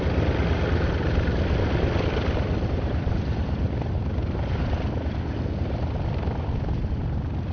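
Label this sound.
aircraft engine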